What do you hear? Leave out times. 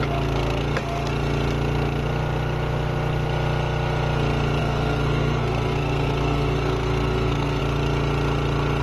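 Small gas engine of a Champion 27-ton hydraulic log splitter running steadily.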